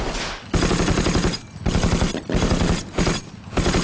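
Browning M1919 .30 calibre machine gun firing four short bursts in a rapid rattle, each burst half a second to a second long, with a single loud shot right at the start.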